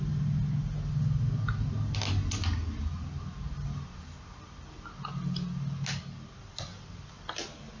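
Handling noise close to the microphone: a low rumble with several sharp plastic-sounding clicks and taps, three in quick succession about two seconds in and three more, spaced about a second apart, in the second half.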